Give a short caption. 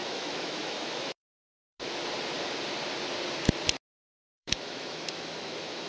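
Steady hiss from a Tokyo Metro 05 series electric train standing at the platform with its equipment running. The hiss is chopped into short pieces by three abrupt dead-silent gaps, with clicks where each piece starts and stops.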